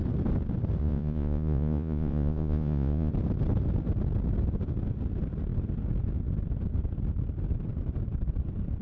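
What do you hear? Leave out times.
Loud wind buffeting on an action camera's microphone while a Yamaha R15 V3 motorcycle is ridden at highway speed, with the bike running underneath.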